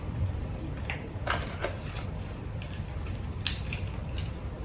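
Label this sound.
paper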